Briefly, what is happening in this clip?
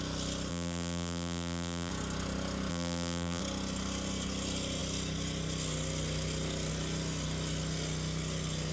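Gorilla early-entry concrete saw with a Honda GX200 single-cylinder four-stroke engine, running steadily under load while its blade cuts a joint in a concrete slab. The engine note holds a constant pitch and level throughout.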